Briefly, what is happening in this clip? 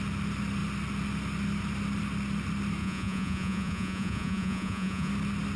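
Remos G-3/600 light sport aircraft in cruise flight: its engine and propeller drone steadily, mixed with wind rushing over a camera mounted outside on the wing.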